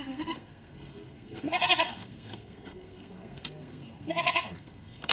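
A goat bleating three times, each call short and wavering, about two seconds apart, with a sharp click near the end.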